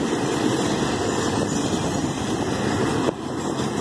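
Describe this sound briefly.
Empty freight flat wagons rolling past: a steady rumble and clatter of steel wheels on the rails, with a couple of brief dips in level.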